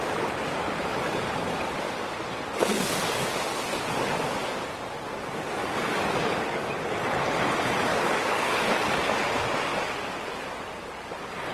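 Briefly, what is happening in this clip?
Ocean surf breaking on a rocky shore: a continuous wash that swells and ebbs.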